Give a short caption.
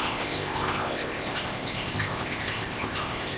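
Steady faint room tone: a low even hiss from the room and the recording.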